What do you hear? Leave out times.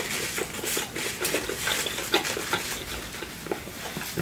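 Close-miked chewing of a tomahawk ribeye steak eaten off the bone: irregular mouth clicks and chewing noises throughout.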